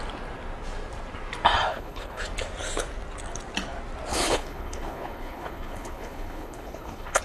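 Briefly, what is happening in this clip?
Close-miked slurping and chewing of thick saucy noodles.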